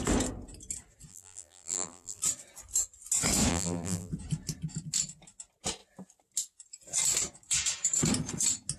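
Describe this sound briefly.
Wrench working the mounting bolts of a furnace blower motor by hand: irregular metal clinks and rattles.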